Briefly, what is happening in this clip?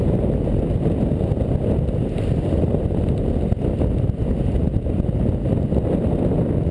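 Airflow buffeting a camera microphone during a paraglider flight, a steady loud rumble.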